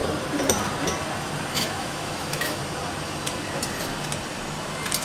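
Scattered light metallic clicks and ticks from a stainless-steel prawn-cracker press as its handle is worked and the plates opened, over a steady background hum.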